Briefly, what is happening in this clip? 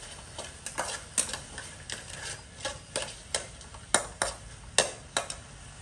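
Metal spatula clinking against a stainless steel wok while rice is stirred: a string of irregularly spaced sharp clinks, about a dozen.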